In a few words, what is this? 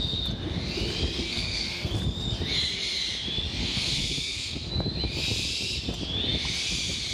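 black-winged kite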